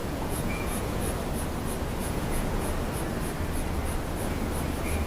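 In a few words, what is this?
pencil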